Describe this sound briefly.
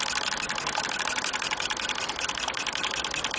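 Antique Willcox & Gibbs single-thread chain-stitch sewing machine running fast, stitching through denim: a dense, even clatter of rapid needle and mechanism ticks.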